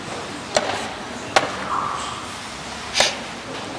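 Wooden chess pieces set down hard on a wooden board and the chess clock's buttons struck in quick blitz play: four sharp clacks, about a second apart with a longer gap before the last.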